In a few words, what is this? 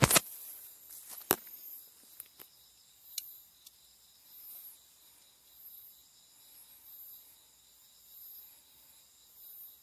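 insects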